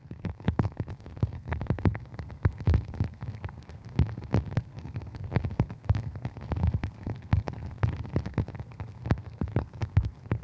Walking Holme Drips
Drips landing in the river ofrom a pipe stickjing out the wall